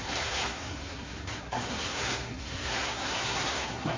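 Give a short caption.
Tissue paper rustling and crinkling in repeated swishes as it is pulled out of a paper gift bag.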